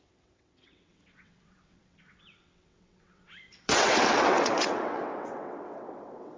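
A single bolt-action hunting rifle shot about three and a half seconds in, its echo fading slowly over about three seconds. Faint bird chirps come before the shot.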